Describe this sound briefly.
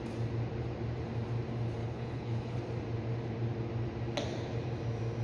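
Steady hum of a ceiling-mounted cooling unit's fan.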